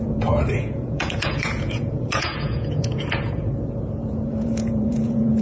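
Wooden spoon clicking against a small ceramic ramekin while scooping jelly: a quick run of sharp clicks in the middle, then a few fainter taps near the end, over a steady low hum.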